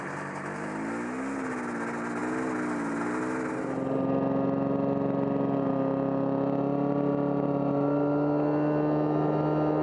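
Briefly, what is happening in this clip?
Vintage two-stroke snowmobile engine running under way over snow, its pitch wavering up and down with the throttle.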